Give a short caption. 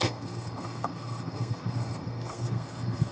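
Epson inkjet printer mechanism working.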